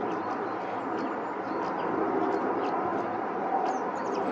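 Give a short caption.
Small songbirds giving many short, high chirps in quick succession over a steady background din.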